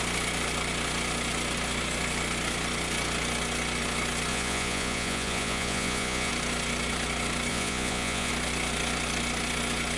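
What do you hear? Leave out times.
Small gasoline engine of a Woodland Mills HM122 portable band sawmill running steadily at idle, being warmed up before cutting.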